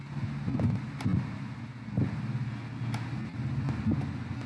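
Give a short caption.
A low rumble with a steady hum, broken by a few sharp knocks.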